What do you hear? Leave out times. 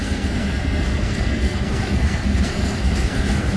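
Double-stack intermodal container train rolling past at close range: a steady, loud rumble of wheels on the rails.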